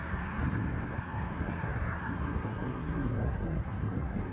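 Steady rush of freeway traffic with wind rumbling on a bicycle-mounted microphone.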